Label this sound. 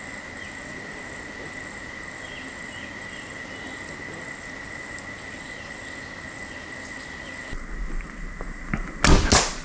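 goat, bow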